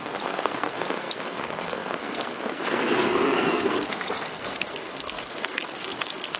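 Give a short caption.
Heavy rain.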